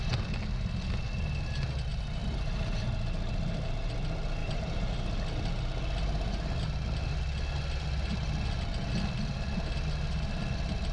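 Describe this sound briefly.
Ural sidecar motorcycle's air-cooled boxer-twin engine running steadily while under way.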